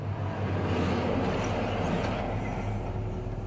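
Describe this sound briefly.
Heavy trucks labouring up the mountain road pass close by in the opposite lane, heard through an open cab window over a steady low drone.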